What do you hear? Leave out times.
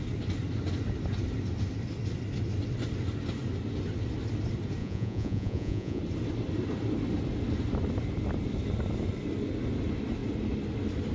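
JR 205 series electric commuter train running close past, with a heavy rumble and wheels clicking over the rail joints.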